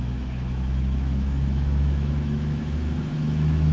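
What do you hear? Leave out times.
CrossCountry Voyager diesel multiple unit pulling out of the station, its underfloor diesel engines revving up in steps and getting louder.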